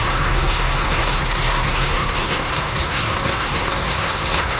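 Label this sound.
water tap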